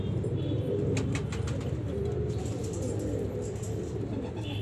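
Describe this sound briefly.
Domestic pigeons cooing in a continuous overlapping murmur, with a few short higher chirps.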